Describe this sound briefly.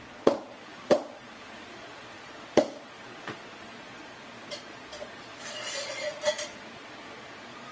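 A glass French press and a metal milk pitcher being handled.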